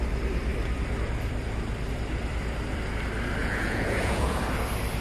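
Wind rushing over the microphone with a steady low rumble while travelling along a road; a hiss swells and fades about three to five seconds in, like a vehicle going by.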